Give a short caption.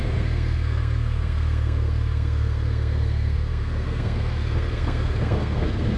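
Motorcycle engine running at a steady road speed, heard from the rider's seat with wind and road noise around it.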